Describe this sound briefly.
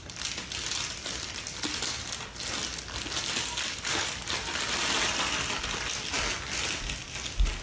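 Plastic Ziploc bag crinkling and rustling as it is handled and slime is pushed down into it by hand.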